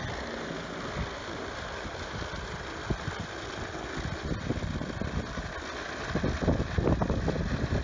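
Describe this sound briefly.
Rotors of a hydrogen fuel-cell powered quadcopter drone running as it lifts off and hovers.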